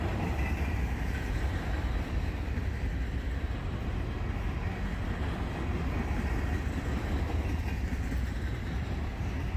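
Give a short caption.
Freight cars of a trash train rolling steadily past, their wheels on the rail making a continuous low rumble.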